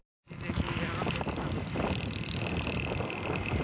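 Motorcycle ride noise: engine running and wind rushing over the microphone while moving. The sound drops out completely for a moment just after the start, and a steady high-pitched tone joins in about a second in.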